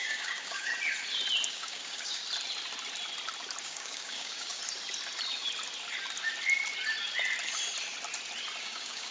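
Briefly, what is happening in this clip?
Water trickling steadily, like a small stream.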